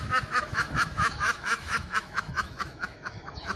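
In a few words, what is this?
duck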